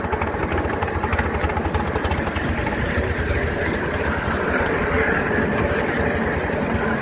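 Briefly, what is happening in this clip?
Miniature 7.25-inch gauge Bagnall saddle tank steam locomotive under way, its exhaust chuffing in a rapid, even beat.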